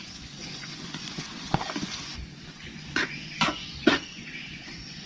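Diced onion, carrot and squid sizzling in oil in a metal wok, the hiss easing a little about halfway through. A metal spoon stirring them strikes and scrapes the pan four times in the second half.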